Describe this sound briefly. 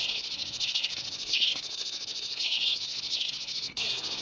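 Insects chirring.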